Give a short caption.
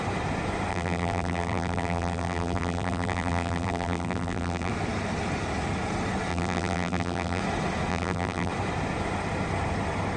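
Claas Lexion combine harvester running steadily under load while harvesting, a continuous engine and machinery hum with a low steady drone.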